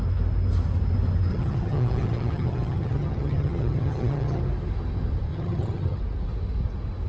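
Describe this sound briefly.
A freight train rolling past.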